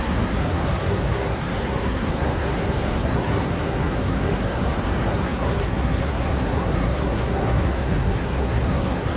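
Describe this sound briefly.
Wind rush and engine noise through the open paratroop door of a military transport aircraft in flight: a loud, even rushing.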